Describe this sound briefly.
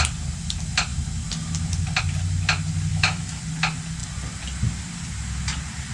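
Sparse, irregular metallic clicks and taps of hands and tools working on a Harley-Davidson motorcycle, over a low steady hum.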